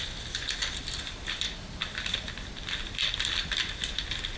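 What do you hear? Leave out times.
Clear plastic bags crinkling and rustling in irregular bursts as parts packed in them are handled, with a few light clicks and taps.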